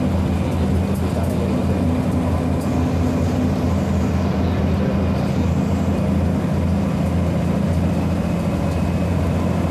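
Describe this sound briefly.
Bus engine and road noise heard inside the cabin while cruising on a highway.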